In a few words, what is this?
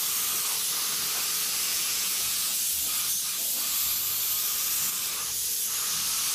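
paint spray gun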